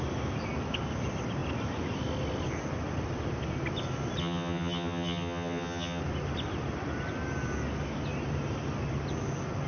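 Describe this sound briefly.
Wetland ambience: a steady background hiss and low rumble.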